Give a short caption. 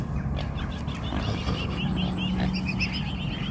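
Swan cygnets peeping.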